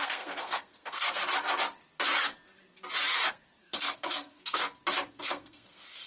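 Wax scraper pulled along the ski of a GT snow racer sled, scraping off excess ski wax in a series of raspy strokes, about seven, with short pauses between them.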